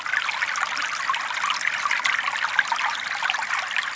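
Small fountain jets splashing steadily into a shallow pool, a fine patter of falling water that fades in at the start.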